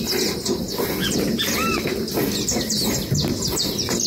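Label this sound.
cow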